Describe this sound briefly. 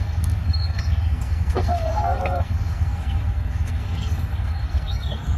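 Hens clucking quietly.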